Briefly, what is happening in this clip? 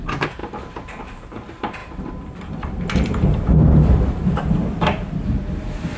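Screwdriver work and hands handling the plastic control-panel housing of a Polytron top-loading washing machine: a run of clicks and small knocks.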